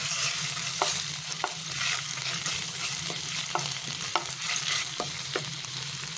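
Ginger, garlic and cumin paste sizzling in hot oil in a pan while a wooden spatula stirs it, with a steady hiss and several short knocks of the spatula against the pan.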